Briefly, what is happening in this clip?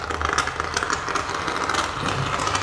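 Expanding foam being dispensed from a foam gun along a door frame, a faint stream of small crackles and hiss.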